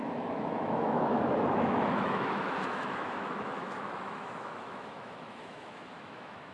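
A passing vehicle: a steady rushing noise that swells to a peak about one and a half seconds in, then fades away.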